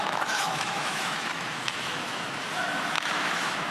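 Ice hockey game sound during play: a steady scrape and hiss of skates on the ice, with a few sharp clicks of sticks and puck.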